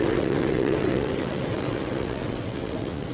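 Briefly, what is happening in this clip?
Oat peeling and screening machinery running steadily: a vibrating sieve driven by an electric vibration motor shakes oats across wire-mesh screens, under a dense machine hum.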